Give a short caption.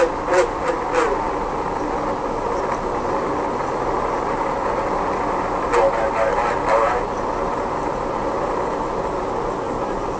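Steady road and engine noise from inside a patrol car at highway speed during a pursuit, heard through the dashcam audio.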